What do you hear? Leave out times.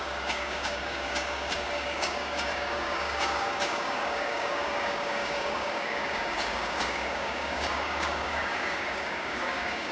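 Passenger trains hauled by electric locomotives rolling through station trackwork, their wheels clicking over rail joints and points in an irregular run of clatter over a steady rumble.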